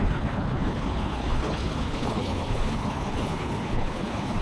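Street traffic hissing past on wet roads, with wind rumbling on the microphone.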